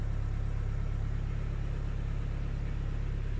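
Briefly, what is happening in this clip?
Toyota Land Cruiser BJ40's four-cylinder diesel engine idling steadily.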